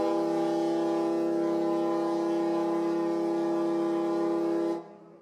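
Ferry's horn sounding one long, steady blast of several held tones, cutting off about four and a half seconds in.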